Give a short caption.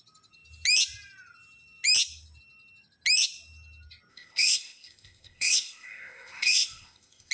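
Lovebird calling.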